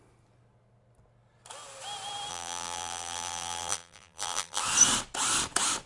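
Cordless drill-driver running for about two seconds, driving a screw into the board, its pitch wavering slightly. It is followed by a quick run of short clicks and knocks.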